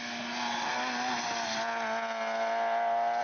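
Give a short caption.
Rally cars at full speed on special stages, one after another: engines revving hard, rising and falling through gear changes as each car goes by, with tyre noise. The sound changes abruptly a couple of times as one pass cuts to the next.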